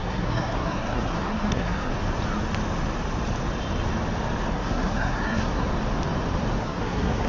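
Steady rumble of a Mumbai local electric train approaching from a distance, blended with traffic noise. A crow caws faintly about four and a half seconds in.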